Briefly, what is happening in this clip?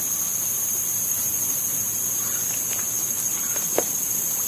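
Steady, high-pitched swamp insect chorus, with a hiss above a thinner whine.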